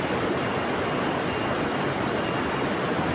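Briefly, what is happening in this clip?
Steady rushing outdoor noise.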